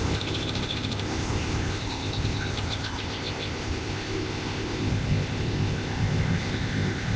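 Steady hum of road traffic, with a small bird giving a rapid high trill twice: briefly about half a second in, and again for about a second and a half around two and a half seconds in.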